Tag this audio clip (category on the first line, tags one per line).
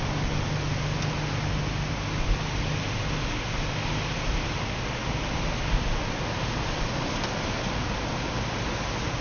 Soundscapes > Urban
noise
city
traffic
ambience
hum
wet